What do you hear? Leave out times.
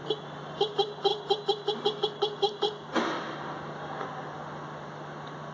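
Electric disc-type car horn sounded by tapping its lead on the battery terminal: one short beep.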